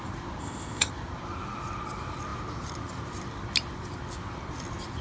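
Low room hiss with two faint ticks about three seconds apart: small handling sounds of a bobbin and thread as thread is wrapped over mono weed-guard pieces on a jig held in a fly-tying vise.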